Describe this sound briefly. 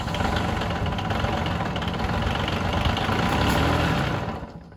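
Small Kubota D662 diesel engine cranking on its starter in an attempt to fire it, with the fuel pump bypassed and fuel fed by gravity.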